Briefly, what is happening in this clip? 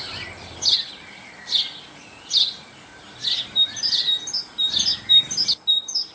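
Small garden songbirds calling.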